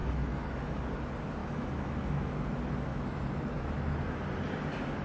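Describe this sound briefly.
Steady background rumble and hiss with no distinct events; the slow press of the trigger against the gauge makes no audible sound.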